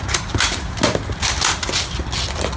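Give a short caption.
Nerf toy blasters firing.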